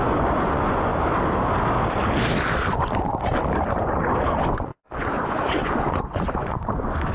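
Rushing, splashing sea water and wind buffeting a surfer's action camera as the surfer paddles through a breaking wave and goes under it, with a sharp burst of splashes around the middle. The sound drops out abruptly for a split second about four and a half seconds in.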